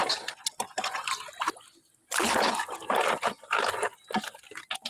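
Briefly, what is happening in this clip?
Water splashing and pouring in short, irregular bursts with quiet gaps between, as a mesh fish trap is lifted and handled in shallow water beside a plastic bucket.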